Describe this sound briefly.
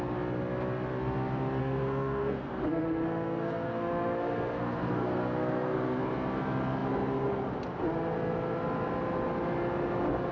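Modified Porsche 997 GT3 RS Mk2's naturally aspirated 3.8-litre flat-six, heard from inside the cabin under hard acceleration on track. Its note climbs in pitch through the gears.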